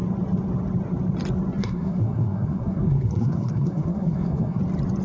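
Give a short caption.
Steady low rumble of a car's engine and road noise heard inside the cabin on the move. Scattered light clicks and rustles from plastic DVD cases and a bag being handled sound over it.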